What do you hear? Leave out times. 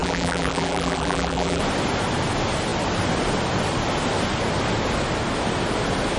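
Muddy floodwater crashing and rushing as a steady wash of noise.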